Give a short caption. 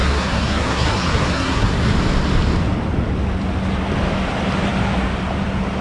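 Pacific Ocean surf breaking and washing up a sandy beach in a continuous roar.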